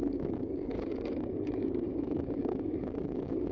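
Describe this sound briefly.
Steady road and engine noise of a moving vehicle, with a few sharp clicks scattered through it.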